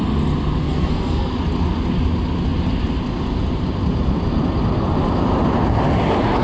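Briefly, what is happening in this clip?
Road traffic passing, several vehicles going by one after another, each a rise and fall of tyre and engine noise.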